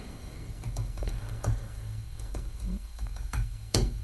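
Typing on a computer keyboard: faint, irregular key clicks, with one sharper keystroke near the end.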